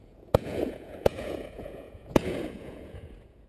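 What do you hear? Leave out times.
Three sharp knocks.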